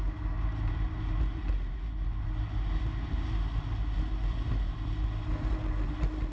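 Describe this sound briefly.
Personal watercraft engine running at speed, its pitch holding steady but dipping briefly a few times as the throttle eases, over heavy wind rumble on the microphone and the hiss of water rushing past the hull.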